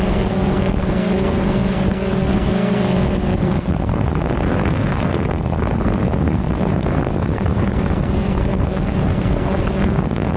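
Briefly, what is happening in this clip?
DJI Phantom quadcopter's propellers and electric motors whirring loudly, heard close up from the drone itself. Several tones waver up and down in pitch as the motors change speed.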